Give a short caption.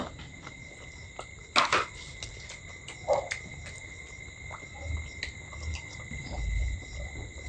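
Eating at a table: a few short, sharp crunches and clatters as crisp puchka shells are broken open by hand and dishes are handled.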